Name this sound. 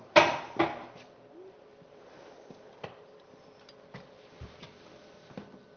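tubing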